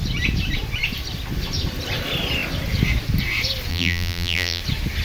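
Birds chirping, with short high calls and several quick falling peeps about two-thirds of the way through, over a steady low rumble.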